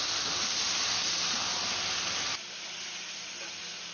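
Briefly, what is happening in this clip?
Lemon pieces in masala sizzling in a hot iron wok while being stirred with a perforated metal spatula: a steady frying hiss.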